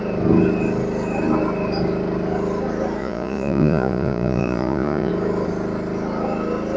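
Mini excavator's small gasoline engine running at a steady speed while the arm and bucket are worked with the hand levers.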